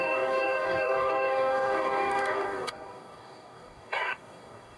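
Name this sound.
train horn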